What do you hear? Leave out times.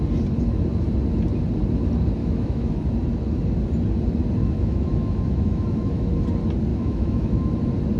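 Cabin noise of an Airbus A320 landing: a steady rush of air and engine hum on final approach.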